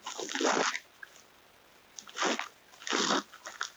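Snow crunching in three short bouts, the first and loudest about a second in, the others close together near the end.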